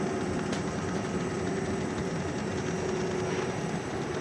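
Carpet embossing machine running: a steady mechanical hum with a constant low tone as its engraved metal roller turns against the fabric.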